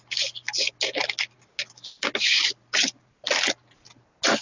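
A clear plastic bag and papers crinkling and rustling as they are handled, in a string of short bursts as index cards are taken out of the bag.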